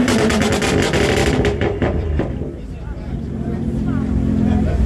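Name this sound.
car engine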